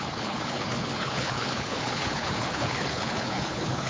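OO gauge model goods vans rolling along the layout's track, a steady running rumble of small wheels on rail.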